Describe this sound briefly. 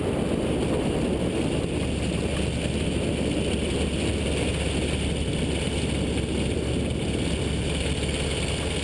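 Airborne XT Tundra ultralight trike's engine and propeller running, with wind rushing over the wing-mounted microphone as the trike comes in low and lands.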